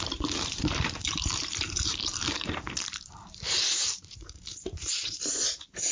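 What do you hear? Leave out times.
Close-miked crunching and chewing of spicy glazed fried chicken, the crisp batter crackling loudly with each bite.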